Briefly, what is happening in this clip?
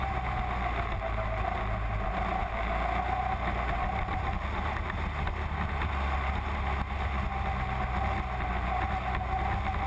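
Mini-dwarf race car engine running hard through hot laps, heard from inside the cockpit.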